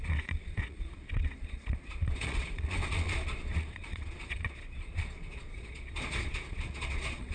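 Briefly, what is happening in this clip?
Komatsu PC2000 hydraulic excavator digging blasted rock, heard from inside its cab: the diesel engine and hydraulics run as a steady low rumble.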